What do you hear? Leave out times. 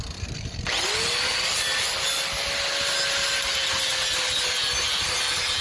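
Angle grinder running against steel plate, its motor whine dipping briefly in pitch several times as it is pressed into the work.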